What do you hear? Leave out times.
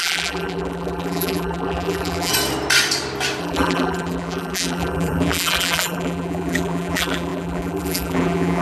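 Scrap metal parts clinking and clanking as they are tossed by hand into a metal pan, an irregular series of sharp metallic knocks.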